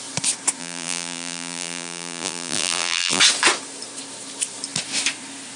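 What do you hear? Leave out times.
Handling of a trading-card binder with plastic pocket pages: scattered sharp clicks and taps.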